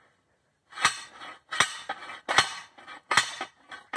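Hand post driver slamming down on the top of a steel piezometer pipe, driving it into the ground. After about a second of quiet come five sharp metallic clangs, roughly one every 0.8 s, each ringing briefly.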